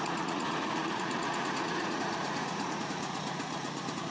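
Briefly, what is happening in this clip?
Two-stroke scooter engine running close by with a rapid, even firing beat.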